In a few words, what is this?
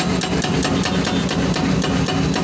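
hydraulic breaker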